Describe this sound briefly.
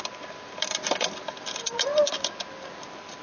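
Irregular clicks, taps and light rattles of hands fitting the drive belt and small hardware on a 3D-printed CNC machine, with a faint steady high tone underneath.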